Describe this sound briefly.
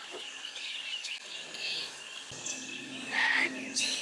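Forest birds chirping and calling.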